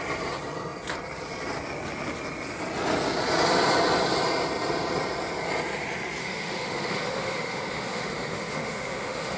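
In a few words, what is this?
gas torch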